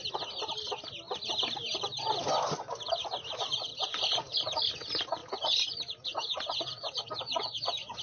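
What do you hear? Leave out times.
A brood of chicks peeping continuously, many high, short calls overlapping with no break, over many soft ticks from beaks pecking at the litter.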